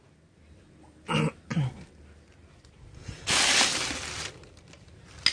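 A person clearing their throat in two short voiced grunts, then a loud, noisy burst about a second long, and a sharp click near the end.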